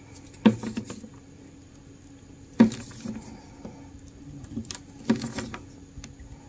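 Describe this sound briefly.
A hand screwdriver turns metal cam lock fittings in the bookcase's particleboard panels, tightening each cam about three-quarters of a turn to lock it onto its dowel. There are scattered light clicks and knocks.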